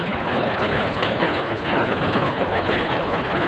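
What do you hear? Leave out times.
Heavy rain pouring steadily onto a wet paved street, a dense even hiss of countless splashing drops.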